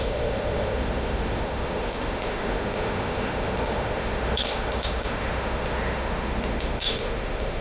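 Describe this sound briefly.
Cumin seeds crackling in hot oil in a kadai, the tempering (tadka) step of a curry: irregular sharp pops and crackles scattered throughout.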